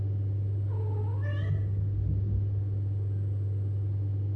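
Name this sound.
cat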